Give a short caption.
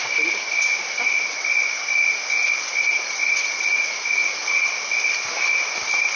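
An insect calling in the forest.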